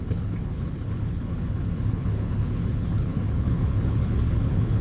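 Low, steady rumble of engine and road noise inside a Ram pickup truck's cabin while driving, growing gradually louder.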